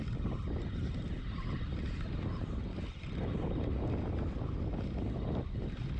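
Steady wind buffeting the microphone, a loud low rumble with a brief lull about two and a half seconds in.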